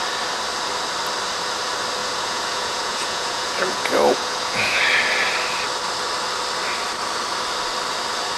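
A steady whirring hiss with a faint hum. About halfway through, a brief murmured voice is heard, followed by a short scratchy rustle.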